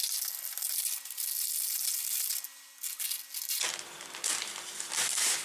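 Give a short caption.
Thin clear plastic wrapper on a pack of cards, crinkling and tearing as it is pulled open and the cards are slid out.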